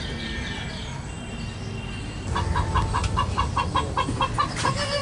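Country chicken clucking rapidly and evenly, about five clucks a second, starting about two and a half seconds in, with a longer arching call near the end: a bird disturbed in its coop as someone comes to catch it.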